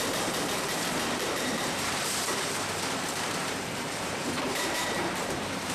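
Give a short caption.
Excavator-mounted hydraulic breaker hammering concrete, with the Hitachi Zaxis 490 excavator's engine running under it: rapid, evenly spaced blows.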